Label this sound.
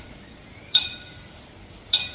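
crossing bell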